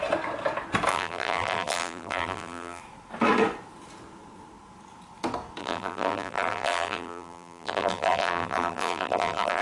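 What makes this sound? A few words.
plastic parts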